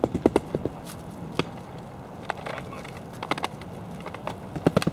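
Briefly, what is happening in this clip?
Rapid clattering and knocking of the canoe's aluminium frame tubes and folded skin being handled and rolled up, in two quick runs of sharp clicks with scattered knocks between.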